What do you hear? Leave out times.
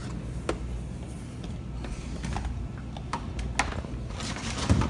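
Handling noise: irregular light clicks, taps and rustles as a power cord and its plug are handled and traced up a cabinet.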